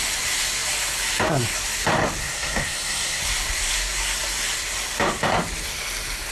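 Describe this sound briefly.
Sliced steak sizzling in a nonstick frying pan, a steady hiss.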